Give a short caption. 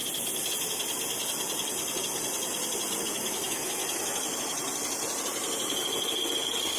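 Miniature 2.5-inch gauge LBSC 'Ayesha' live steam locomotive under way: a steady hiss of steam with the rattle of wheels running over the track.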